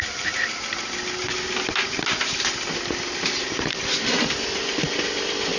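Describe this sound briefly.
LG 9500 BTU dual inverter window air conditioner starting up on low fan.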